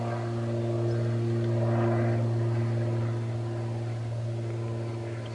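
Steady low hum with a few fainter higher tones above it, unchanging throughout.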